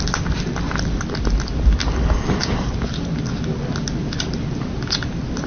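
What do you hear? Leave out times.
Two kittens eating soft weaning food from ceramic bowls: faint chewing and mouth sounds with many small scattered clicks.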